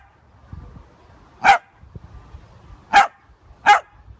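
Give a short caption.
A long-haired dachshund barking.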